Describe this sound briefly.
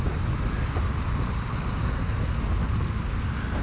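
Steady riding noise from a scooter moving at speed in traffic: its engine, tyres and rushing air blend into one constant noise, with other cars and motorbikes passing.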